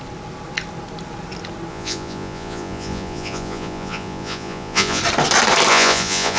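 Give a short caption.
Close chewing of a crisp, breaded deep-fried mac and cheese bite, with many small scattered crunches.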